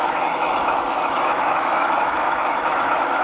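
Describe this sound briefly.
Electric motor and gearing of a garden-scale model diesel locomotive running along the track, a steady whirring drone heard close up from the locomotive's roof.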